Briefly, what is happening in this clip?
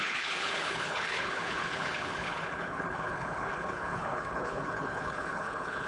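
Shelled peanuts poured from a steel basin into the stainless-steel bowl of a motorised wooden oil press (lakadi ghana).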